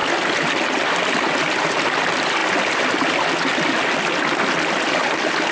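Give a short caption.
Shallow stream rushing and splashing over rocks, a steady, close rush of water with fine bubbling flickers.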